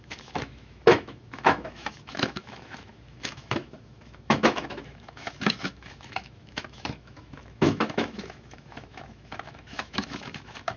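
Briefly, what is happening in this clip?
Plastic wrapping on trading-card boxes being torn open and crumpled by hand: irregular crinkling and tearing rustles with scattered sharper crackles, the packaging hard to get open.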